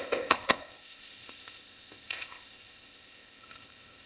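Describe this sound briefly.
Food sizzling on the hot plate of an electric waffle maker.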